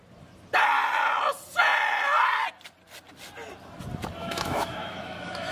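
Two loud shouted yells, each under a second long, about one and two seconds in, followed by quieter voices in the background.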